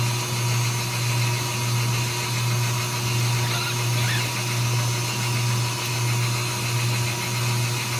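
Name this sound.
hum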